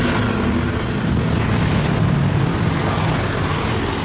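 Road traffic beside the sidewalk: vehicle engines passing by with tyre and road noise, a steady low hum.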